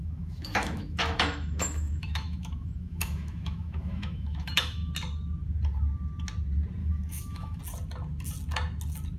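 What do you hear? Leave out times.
Steel wrenches clicking and clinking irregularly against the housing-segment bolts of a rotary lobe pump as the bolts are loosened.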